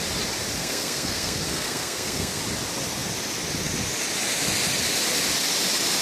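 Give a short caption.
Surf washing on a beach with wind buffeting the microphone.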